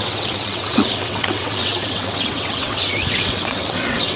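Birds chirping in the background over a steady low hum, with a single light knock about half a second in.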